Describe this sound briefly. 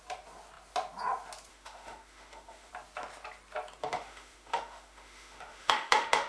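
Hand-pressed plastic vegetable dicer snapping shut again and again as onion pieces are forced through its blade grid, each press a sharp clack.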